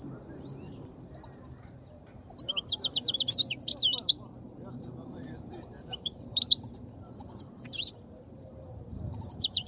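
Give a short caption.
European goldfinch calls.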